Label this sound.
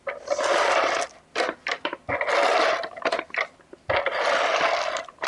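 paper rubbing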